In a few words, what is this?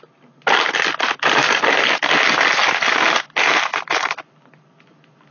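snack bag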